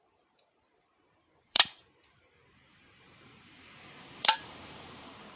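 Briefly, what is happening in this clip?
Umarex Legends S25 CO2 revolver firing at tin cans.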